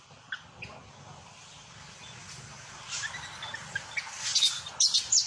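Baby macaque squealing in distress as its mother pins it down and treads on it. Short high cries build to a run of loud shrieks about four and a half seconds in.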